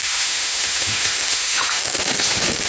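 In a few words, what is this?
footsteps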